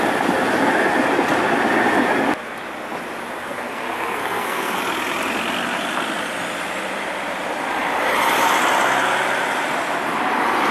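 A Tatra T4D tram running past close by on its rails, cut off abruptly about two and a half seconds in. Then steady street traffic, cars driving past, swelling twice as vehicles go by.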